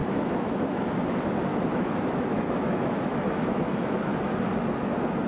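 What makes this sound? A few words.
commuter train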